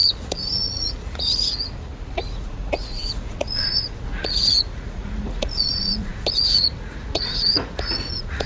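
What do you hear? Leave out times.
Young pigeon squab peeping.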